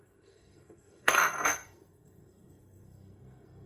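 One short, ringing clink about a second and a quarter in, from a glass measuring bowl knocking against a stainless-steel mesh sieve as flour is tipped in for sifting.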